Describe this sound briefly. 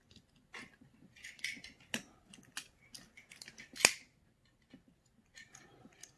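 Plastic parts of a Tomy Plarail toy train's motor chassis being handled and worked apart by hand: scattered faint clicks and snaps.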